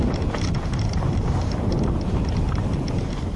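Mountain bike rolling fast down a dirt forest trail: a continuous rumble of tyres over dirt and leaves, with wind buffeting the microphone and light rattling ticks from the bike.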